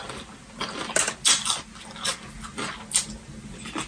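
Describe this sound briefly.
A person chewing salad, with faint scattered crunches and clicks.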